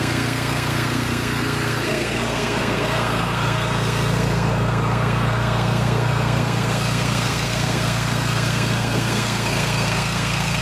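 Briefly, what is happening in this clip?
BCS walk-behind rear-tine tiller's small single-cylinder gasoline engine running steadily under load as the tines churn up sod and soil.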